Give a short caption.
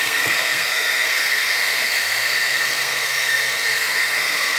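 Vinyl wrap crinkling and clicking as it is handled and pressed onto a car door trim panel.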